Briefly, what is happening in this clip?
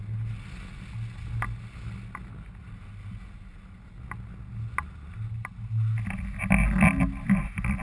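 Skis sliding and scraping over packed snow on a downhill run, with a low, uneven wind rumble on the microphone.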